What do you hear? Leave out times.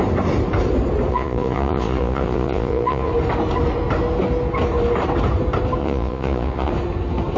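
Hiroden 3950-series 'Green Liner' articulated tram passing close, with wheels clicking over the rail joints and a steady low whine and rumble.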